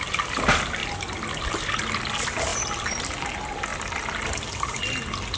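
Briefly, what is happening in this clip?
Steady trickle of water, with scattered faint clicks throughout.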